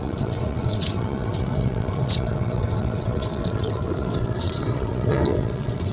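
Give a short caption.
Metal chain sinkers and snail shells in a wet cast net clinking and rattling in irregular sharp clicks as the net is handled, over a steady background hum.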